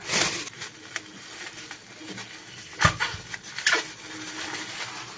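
Plastic bags of boiled cowpea pods crinkling and rustling as they are handled and set down on a granite countertop, with a few short knocks.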